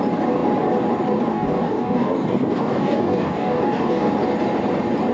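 A train running steadily over a riveted steel girder bridge, heard from on board: continuous wheel-on-rail noise with no breaks.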